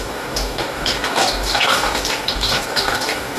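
Battered acacia flower cluster frying in hot oil: a steady sizzle with irregular crackles.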